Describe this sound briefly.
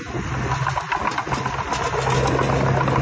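Small Komatsu D20P crawler bulldozer's diesel engine running under load as it pushes dirt, with a rattle of short clicks and knocks over the steady engine note.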